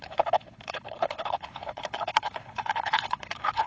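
Thin plastic bottle crackling and clicking rapidly and unevenly as it is squeezed and turned in the hands.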